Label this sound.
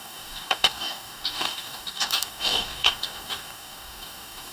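computer mouse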